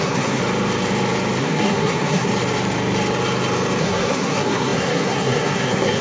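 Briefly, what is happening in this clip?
Predator 28RX stump grinder running steadily, its cutter wheel chewing into a large sequoia stump: a constant engine drone under a hiss of wood being ground to chips.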